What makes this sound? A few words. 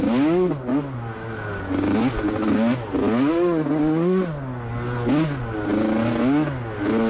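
off-road engine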